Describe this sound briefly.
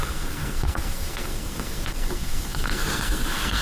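Cotton-gloved hands handling and stretching an Arena Aquaforce 3D Wave silicone swim cap: faint rustling and scattered soft clicks of the silicone against the glove fabric.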